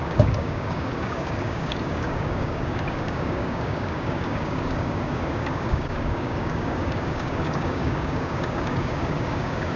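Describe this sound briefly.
Steady wind rumble on the microphone over water rushing around a canoe.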